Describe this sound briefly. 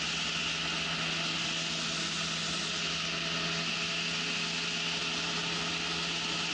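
Ultralight trike's engine and propeller running steadily in flight: a constant low drone under a loud, even rushing noise.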